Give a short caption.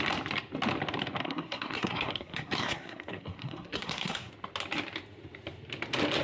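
Flour poured from a plastic packet into a metal sieve, with irregular rustling and clattering bursts.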